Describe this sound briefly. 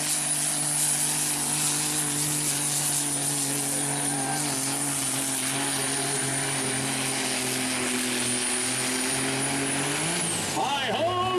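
A diesel semi tractor pulling a weight-transfer sled at full throttle.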